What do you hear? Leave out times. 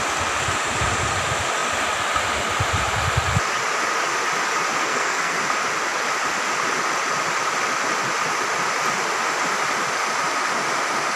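Rushing of a river in flood, fast muddy water running in a steady wash.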